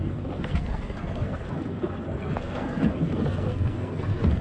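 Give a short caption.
Wind buffeting the microphone and waves slapping against a small boat's hull at sea, in uneven gusts, over a faint steady low hum.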